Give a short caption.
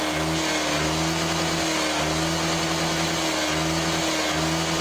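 Motor scooter engine revved through its muffler and held at high revs.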